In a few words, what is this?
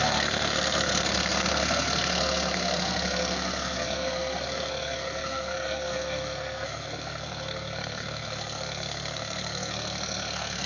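tractor engine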